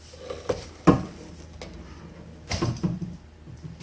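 A few light knocks and clunks of handling, the loudest about half a second in and a small cluster a little before the middle, over a steady low hum.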